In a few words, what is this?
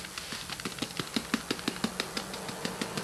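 ballast spreader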